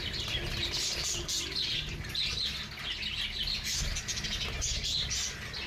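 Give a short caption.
A flock of budgerigars chattering continuously, a dense mix of warbles and chirps, with wings flapping now and then as birds flutter close by.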